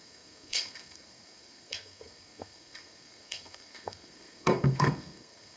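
A crimping tool's cutting blade snipping through the twisted-pair wire ends of a network cable: three sharp clicks about a second apart, then a short cluster of knocks and handling noise near the end.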